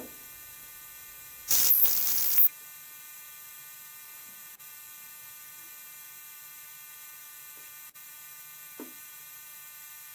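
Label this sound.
electrical hum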